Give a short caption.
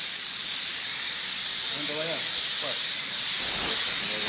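Pressurized spray hissing steadily on a car during a wax service, swelling and easing again and again as the stream moves.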